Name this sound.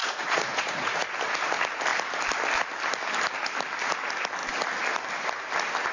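applause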